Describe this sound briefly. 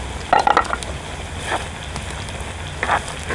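Sliced onions sizzling steadily in sheep tail fat on a sadj over a wood fire, with several sharp knocks and scrapes of a wooden spatula against the pan.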